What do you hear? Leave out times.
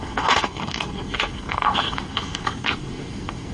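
A small paperboard box being opened and handled.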